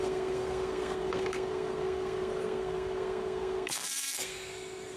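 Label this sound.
angle grinder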